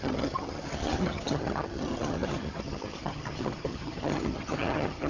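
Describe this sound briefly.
Mountain bike descending a rocky trail: tyres rolling over loose stone while the bike rattles and clatters with many quick knocks.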